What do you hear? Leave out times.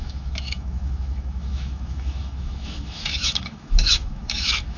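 Scraping and rubbing as noodles and a utensil are worked in a Kovea Alpine Pot Wide and its small metal bowl, in short scratchy bursts.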